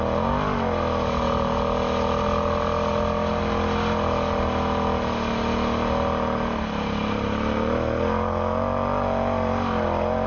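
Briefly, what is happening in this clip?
Can-Am Outlander X MR 850 ATV's V-twin engine running through a Yoshimura slip-on exhaust while riding, its pitch rising and falling with the throttle.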